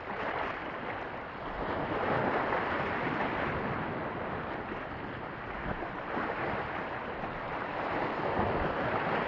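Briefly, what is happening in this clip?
Sea waves washing and breaking over a shallow coral reef edge.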